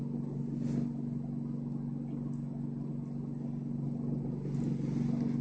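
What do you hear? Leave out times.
A steady low machine hum with a few faint rustles.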